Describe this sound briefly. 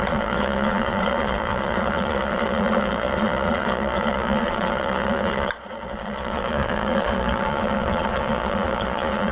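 Milling machine spindle starting up and running steadily with a boring head spinning, a steady mechanical hum with several held tones.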